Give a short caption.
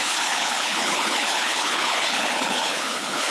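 High-pressure water jet from a pressure-washer lance spraying onto a stone statue.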